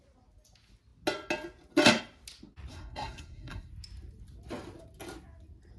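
Aluminium cooking pot and lid clanking as they are handled and the pot is set down on the metal hotplate of a wood-fired stove: two loud clanks about one and two seconds in, then lighter knocks, over a steady low rumble of the wood fire burning beneath.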